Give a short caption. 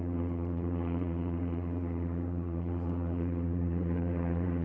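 Piston-engined propeller aircraft running, a steady drone that grows louder.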